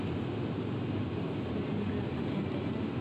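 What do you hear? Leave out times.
Steady low rumbling background noise of a supermarket aisle, even throughout with no distinct events.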